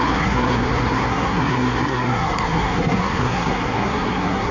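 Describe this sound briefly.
Steady vehicle engine noise.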